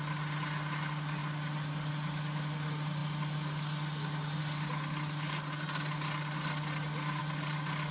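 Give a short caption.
Electric grinder running steadily with a low hum while a small metal part is worked against the wheel.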